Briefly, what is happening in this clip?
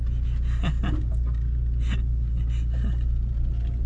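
Car engine idling, heard from inside the car, a steady low hum.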